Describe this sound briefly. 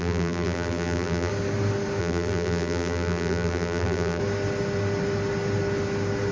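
Steady mechanical drone of a septic-tank suction machine's engine and vacuum pump running, with a constant low hum and a few steady tones.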